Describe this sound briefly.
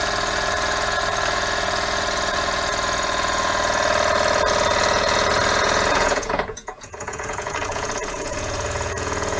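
Toy steam engine running on steam.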